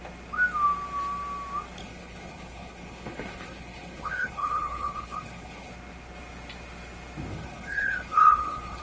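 Three short whistles a few seconds apart, each a quick upward slide into a held steady note. A soft low thump comes just before the last one.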